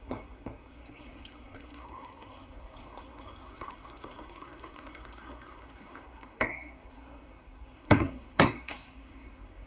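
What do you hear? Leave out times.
Hot tea poured from a ceramic teapot into a glass mug.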